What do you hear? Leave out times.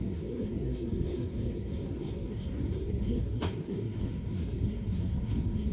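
White bamboo tea whisk kneading thick matcha in a tea bowl.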